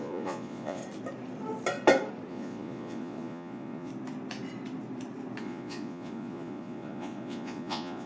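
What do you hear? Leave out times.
Scattered clinks and knocks of a stainless steel mixing bowl being handled and scraped by hand as fish paste is scooped out.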